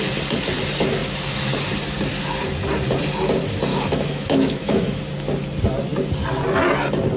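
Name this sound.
sizzling milk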